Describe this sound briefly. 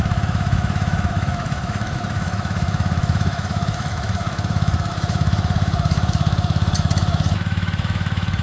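Small engine of a walk-behind cultivator running steadily under load as it pulls a plastic mulch-laying attachment along the bed.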